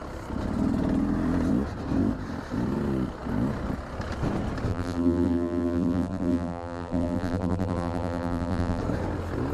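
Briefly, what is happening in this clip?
2023 Beta RR300 Racing's 300 cc two-stroke single-cylinder engine being ridden hard over an enduro trail. The throttle is repeatedly opened and chopped, so the engine note keeps rising and falling in pitch.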